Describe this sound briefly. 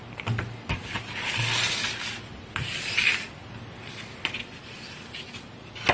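Hands handling a DVD booklet and its plastic case: paper rubs and slides in two swishes.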